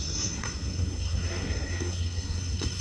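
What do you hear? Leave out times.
Footsteps on a forest trail.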